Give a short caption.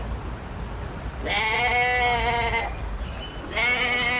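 Goats bleating.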